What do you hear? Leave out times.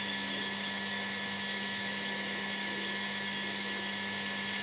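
Water from a garden hose spraying and splashing onto a soaked rug, over a steady high-pitched machine whine that holds several fixed tones.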